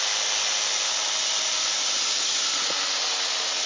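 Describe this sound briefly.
Flexwing microlight trike in flight.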